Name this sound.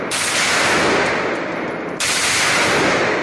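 submachine gun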